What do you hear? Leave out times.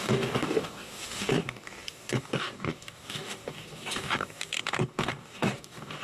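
Nylon sleeping-bag fabric rustling as a person shifts in it, with scattered sharp clicks and knocks.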